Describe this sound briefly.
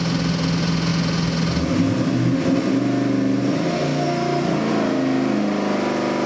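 Chevrolet LS3 376-cubic-inch V8 crate engine on an engine dynamometer.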